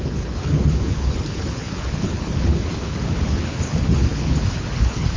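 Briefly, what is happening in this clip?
Heavy rain falling steadily.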